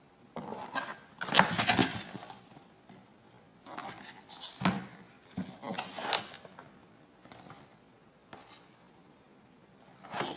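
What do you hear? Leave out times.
Cardboard frozen-pizza boxes being handled, turned and set against a counter: several separate bouts of scraping and rustling with short quiet gaps between them.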